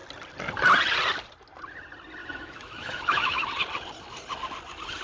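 RC off-road truck's motor and gears whining under load as it churns through mud and water, the pitch wavering with the throttle. A brief loud rush of noise comes about a second in.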